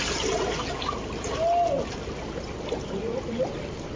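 Water splashing and trickling in a flowing stream as a thrown cast net settles and a man wades through the water after it; the splash of the landing net is fading at the start. A brief call sounds once about one and a half seconds in.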